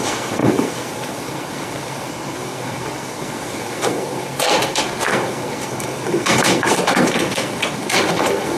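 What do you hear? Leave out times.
Scattered clicks and light knocks from hands working the gas valve control knob of a gas log fireplace.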